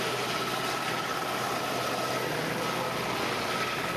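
Westland Sea King search-and-rescue helicopter hovering low: steady rotor and twin-turbine engine noise with a thin, high turbine whine over it.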